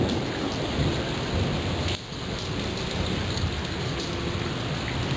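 Thunderstorm: steady rain falling with thunder rumbling low underneath.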